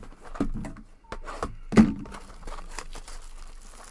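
Cellophane wrap being torn and crinkled off a cardboard trading-card hobby box, with irregular crackles and knocks of the box being handled, the loudest a sharp knock about two seconds in.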